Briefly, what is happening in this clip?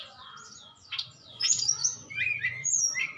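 Caged hill blue flycatcher and SRDC (sikatan rimba dada coklat, a jungle flycatcher) singing against each other in a duel: rapid, overlapping whistled and warbled phrases with almost no pause, over a faint steady hum.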